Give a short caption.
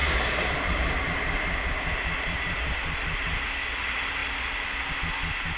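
A ČD class 810 two-axle diesel railcar pulling away from the platform: a steady rumble and hiss of engine and wheels on the rails as it draws off.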